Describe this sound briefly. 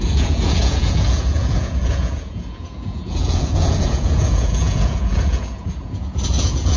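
Alstom Citadis light-rail tram running past on street track, a continuous low rumble of wheels and running gear.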